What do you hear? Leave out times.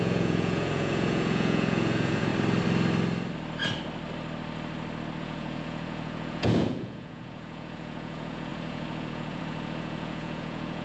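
A vehicle engine running steadily.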